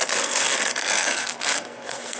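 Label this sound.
carpet knife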